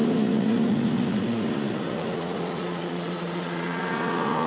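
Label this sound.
diesel engine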